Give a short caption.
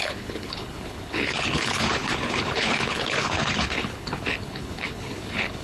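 Tortilla chips with creamy spinach dip being crunched and chewed.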